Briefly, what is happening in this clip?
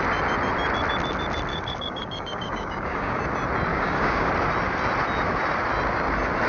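Wind rushing over the microphone of a paraglider in flight, a steady rushing noise. Faint beeping from a flight variometer runs over it, in quick pulses that slowly rise and fall in pitch.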